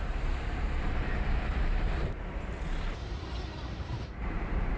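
Road noise inside a moving car at highway speed: a steady low rumble of tyres and engine with a hiss of wind, the hiss thinning about two seconds in.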